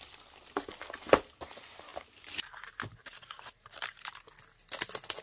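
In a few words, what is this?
plastic bag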